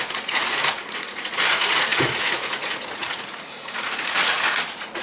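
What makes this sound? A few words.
bubble wrap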